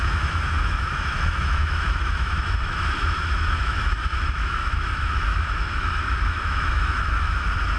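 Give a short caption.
Steady rumble and rush of wind and road noise from a camera mounted on a vehicle driving along at a constant speed.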